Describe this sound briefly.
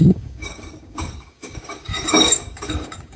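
Steel cylinder-head bolts clinking against each other and against the cylinder heads of a WD615 truck diesel as they are set into their bolt holes. It is a string of irregular metallic clinks, each with a short ring.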